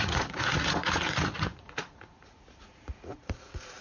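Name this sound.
tapping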